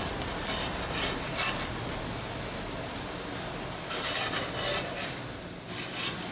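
A metal spatula scraping and clinking against a clay griddle as floured horse mackerel are turned over. There are several short scrapes, with a busier cluster about three and a half to four and a half seconds in.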